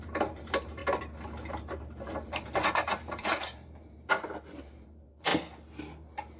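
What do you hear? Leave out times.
Nut driver loosening the nuts that hold a fluorescent fixture's ballast: irregular metallic clicks, scrapes and rattles against the sheet-metal fixture housing.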